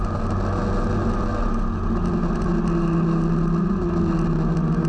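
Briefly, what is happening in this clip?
Snowmobile engine running under way, heard from on the machine.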